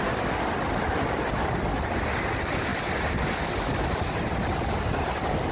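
Ocean surf breaking on a sandy beach: a steady, continuous wash of waves, with a low wind rumble on the microphone.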